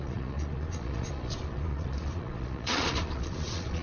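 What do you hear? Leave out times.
Porsche Macan's 2.0-litre turbocharged four-cylinder engine idling with a steady low rumble and faint light ticking.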